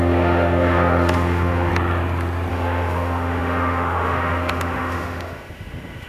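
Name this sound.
aircraft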